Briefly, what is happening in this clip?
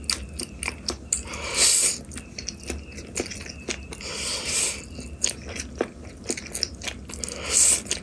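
A person eating spaghetti close to the microphone: chewing and mouth clicks throughout.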